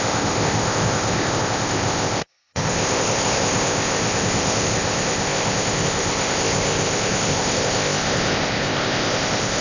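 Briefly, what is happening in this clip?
Water gushing through the open gates of a dam spillway and rushing down the channel below.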